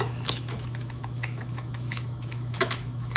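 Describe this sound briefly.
Irregular light clicks and taps from tarot cards being handled on a table, over a steady low hum.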